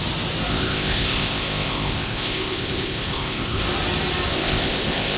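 Steady machine noise of a CNC workshop cutting acetate eyeglass-frame parts: an even hiss with a few faint steady tones beneath it.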